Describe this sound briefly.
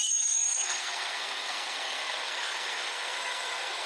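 JNR KiHa 40-series diesel railcars (KiHa 40 and KiHa 47) rolling past on the rails.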